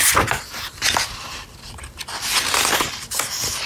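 Pages of a hardcover picture book being turned by hand: paper rustling and flapping with a few light clicks, in two spells, at the start and again past the two-second mark.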